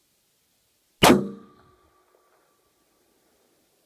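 .300 WSM rifle firing a single shot about a second in: one sharp, loud report that dies away quickly, followed by a faint ringing tone that lingers for about a second and a half.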